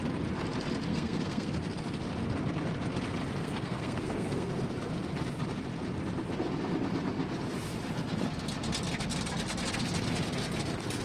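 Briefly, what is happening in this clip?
Automatic car wash heard from inside the car: cloth brushes rumble and slap over the body while water sprays on the glass, a steady dense wash of noise.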